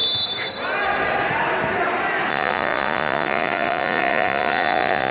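A high, steady signal tone sounds for about a second, marking the end of a wrestling period, then overlapping spectator chatter carries on in a large gym.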